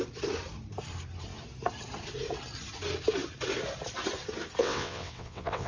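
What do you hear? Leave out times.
A metal scoop scraping and clinking as it works wet cement-and-gravel mix into a wooden multi-cavity tile mould, with irregular knocks and gritty scrapes.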